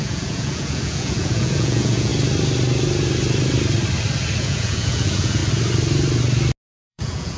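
Steady low hum under a broad hiss, cutting out completely for about half a second around six and a half seconds in.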